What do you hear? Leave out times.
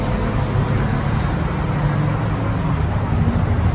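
Road traffic noise: a steady low rumble of passing vehicles.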